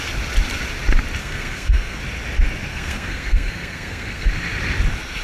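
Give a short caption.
Wind buffeting the action camera's microphone and white-water surf rushing and splashing around a windsurf board, with scattered short low thumps.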